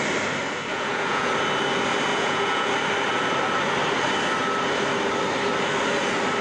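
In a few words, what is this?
jet engine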